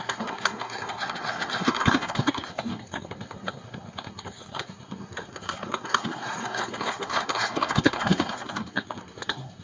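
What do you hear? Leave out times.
Homemade mini diesel engine running with a fast, even firing beat.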